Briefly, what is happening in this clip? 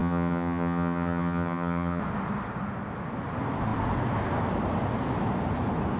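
Rumble of a diesel-hauled passenger train moving away.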